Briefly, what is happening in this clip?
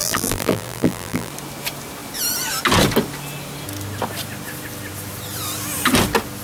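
Wooden shed doors being swung and caught by golf-ball catches snapping into PVC pipe clamps.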